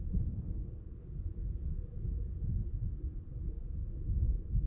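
Wind buffeting the microphone in a fluctuating low rumble, with a faint high chirp repeating steadily about every two-thirds of a second.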